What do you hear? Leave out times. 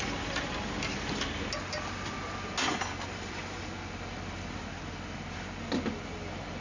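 A steel spoon stirring and knocking in a steel pot of oil for fafda dough.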